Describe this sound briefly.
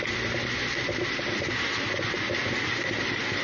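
Footsteps and the light, irregular ticking and rubbing of carried gear against a body-worn camera while walking, over a low background hiss.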